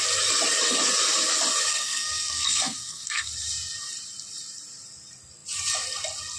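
Water poured from a steel bowl into a pressure cooker of frying mutton curry, splashing steadily, then tapering off about halfway through. A spoon clinks against the pot, and a second pour starts abruptly about five and a half seconds in.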